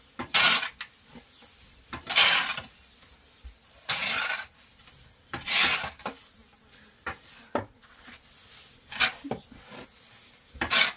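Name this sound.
utensil on cookware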